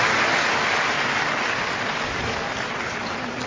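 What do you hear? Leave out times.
Arena crowd applauding after a point in a table tennis match, the clapping dying away.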